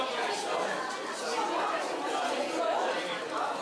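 Indistinct chatter of several people talking at once in a lecture hall.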